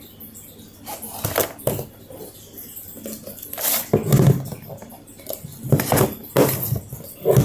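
Cardboard putty box and a round metal putty tin being handled and set down on a tabletop: a string of separate knocks, taps and short rustles, the loudest about four seconds in.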